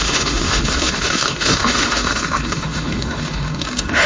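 Hot water being poured from a kettle into a bowl of instant noodles, a steady pour of liquid into the bowl. A woman's brief laugh comes in near the end.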